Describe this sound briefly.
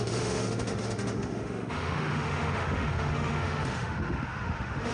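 V8 engine of a Ford Taurus NASCAR stock car (about 750 horsepower) revving and accelerating on the road, its pitch climbing and dropping again and again through the gears.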